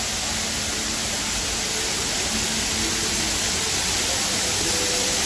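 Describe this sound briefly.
Steady, even rush of an artificial waterfall, falling water spread across the whole range from low to high.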